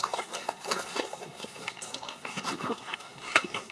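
Pigs eating slop from a bowl: a quick, irregular run of chewing and smacking sounds.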